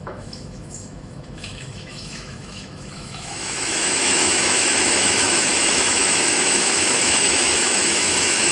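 Water poured into a food processor bowl of dates. Then, about three seconds in, the food processor's motor starts and runs steadily at full speed with a high whine, chopping the dates, hot water and espresso powder into a paste.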